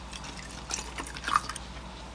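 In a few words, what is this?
pouring liquid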